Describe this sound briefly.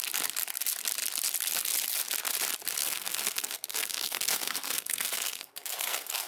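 Thin clear plastic bags crinkling and rustling without pause as the bagged plastic model-kit runners inside them are handled and pulled about.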